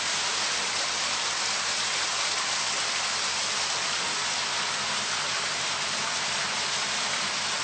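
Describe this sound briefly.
Steady hiss of rushing or falling water, unchanging throughout, with a low steady hum underneath.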